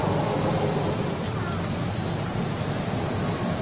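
A steady, high-pitched chorus of cicadas buzzing in the trees, dipping briefly a couple of times, over a low steady hum.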